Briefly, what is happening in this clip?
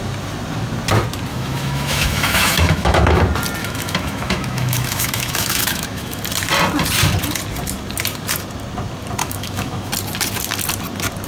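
Stainless steel steamer pot and perforated steamer tray clanking and knocking as a foil-wrapped fish is lifted out, with aluminium foil crinkling.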